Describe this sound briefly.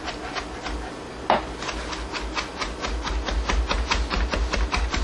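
Chef's knife chopping ginger on a cutting board.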